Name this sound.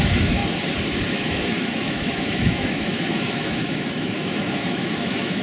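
ambient noise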